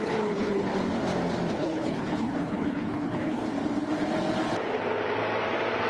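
A pack of TA2 Trans Am race cars' V8 engines running hard together, their engine notes sliding down and then rising again.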